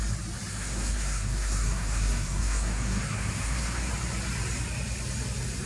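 An engine running steadily: a low rumble with a hiss above it that dips briefly about half a second in.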